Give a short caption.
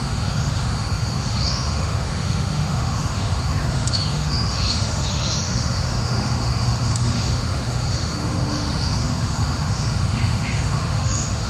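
Steady outdoor insect chorus, a constant high buzz, with a few short chirps scattered through and a low rumble underneath.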